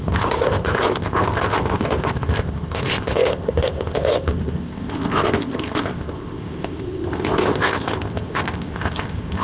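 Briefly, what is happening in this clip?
Toys being washed in water: water sloshing and pouring, with irregular small clicks and knocks as the toys are handled and bump together.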